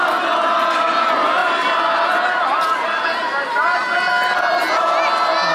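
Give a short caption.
A large crowd of protesters shouting, many voices overlapping without a break.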